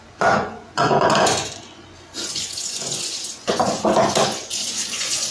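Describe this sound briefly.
Kitchen handling sounds: a string of knocks and clinks of dishes, utensils and containers.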